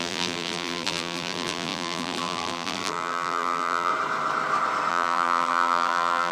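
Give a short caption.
Model railway wagons rolling past on the track with a rattle of small wheel clicks.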